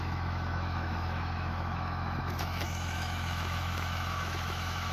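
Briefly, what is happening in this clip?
Farm tractor's diesel engine running steadily while pulling a rear-mounted tillage implement across ploughed soil.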